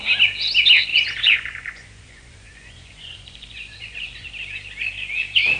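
Birds chirping: a burst of quick, high chirps in the first two seconds, then fainter scattered chirps, rising again near the end.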